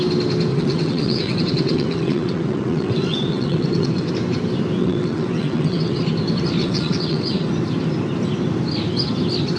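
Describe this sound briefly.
Outdoor warning siren winding down after a test, its chord of tones slowly falling in pitch and fading. Birds chirp over it throughout.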